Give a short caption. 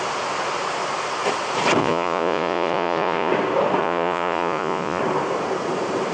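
Torrential thunderstorm rain pouring down in a steady loud rush.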